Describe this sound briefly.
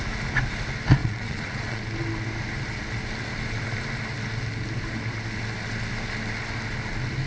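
Jet ski engine running at a steady low drone at slow, no-wake speed.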